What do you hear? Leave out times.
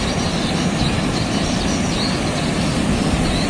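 Bono tidal bore surging onto the bank.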